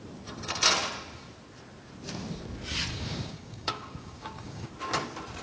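A few sharp clicks and light rustles from hands fitting a steel band saw blade over the wheels and between the guides of a vintage DoAll vertical band saw. The saw is not running.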